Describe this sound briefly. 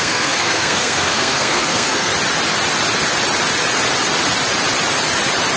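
Steady hiss of falling water, rain and waterfall spray.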